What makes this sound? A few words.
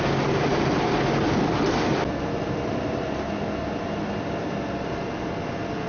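vehicle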